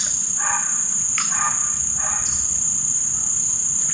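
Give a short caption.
Insects trilling in one steady, unbroken high-pitched drone, with faint short chirps or ticks now and then.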